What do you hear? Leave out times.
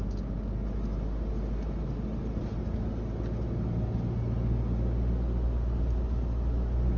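Car engine and road noise heard from inside the cabin.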